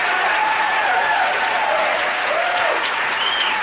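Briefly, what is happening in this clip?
Studio audience applauding, with a few scattered cheering voices over the clapping.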